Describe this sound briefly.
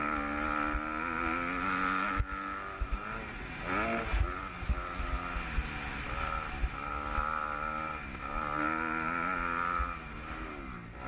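250-class motocross bike engine at racing speed, revving up and dropping back again and again through gear changes and corners, heard from the rider's helmet camera. Frequent low thumps of wind buffeting the microphone.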